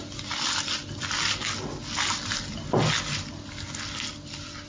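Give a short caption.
Gloved hand kneading raw ground meat with spices and chopped onion in a glass bowl.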